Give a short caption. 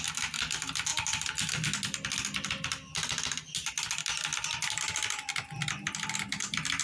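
Typing on a Leaven K620 60% mechanical keyboard: a fast, continuous patter of key clicks.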